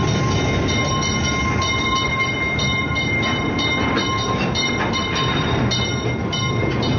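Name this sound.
ride train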